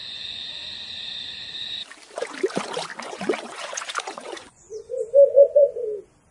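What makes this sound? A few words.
bird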